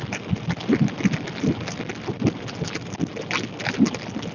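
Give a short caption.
Light rain pattering on a vehicle: scattered, irregular taps of drops over a low running noise.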